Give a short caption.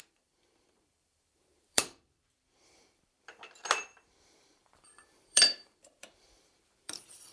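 Hammer blows on a hand punch, striking pupils into the eye marks on a sheet-metal butterfly's wing lying on an anvil.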